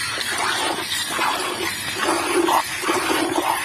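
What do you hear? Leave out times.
Cow being milked by hand: streams of milk squirting into a metal bucket, a hissing spray repeating in a steady rhythm.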